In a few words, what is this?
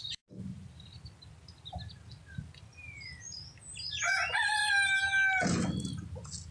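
rooster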